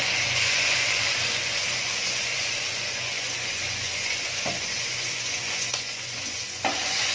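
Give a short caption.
Ground onion, garlic, ginger and tomato paste sizzling in hot oil in a kadhai as it is stirred with a metal spatula, with a few light spatula scrapes.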